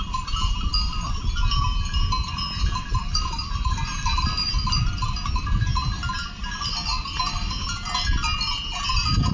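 A flock of grazing sheep bleating, with wind buffeting the microphone throughout; a strong gust near the end is the loudest part.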